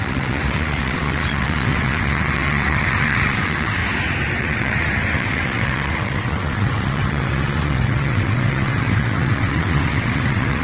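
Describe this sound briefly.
Steady road traffic noise from passing cars.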